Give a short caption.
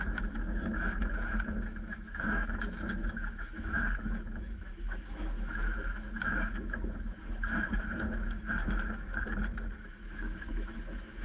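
A Vaucluse Junior sailing dinghy under way with its spinnaker up: water rushes and splashes along the hull, with small irregular knocks. Gusty wind buffets the microphone throughout, giving a heavy low rumble.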